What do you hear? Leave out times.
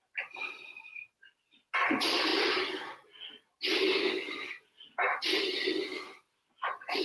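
A man breathing hard through barbell curls.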